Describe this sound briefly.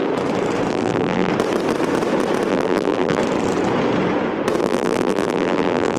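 Professional fireworks display firing a dense, loud barrage of aerial shells: many rapid, overlapping bangs and crackles with no pause.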